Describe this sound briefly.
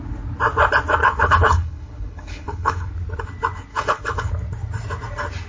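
Hand file rasping across a small metal piece clamped in pliers, in bursts of quick back-and-forth strokes, shaping a homemade replacement click pawl for a fishing reel.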